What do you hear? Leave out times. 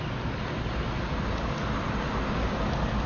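Road traffic on a busy city street: a steady wash of passing cars' engine and tyre noise.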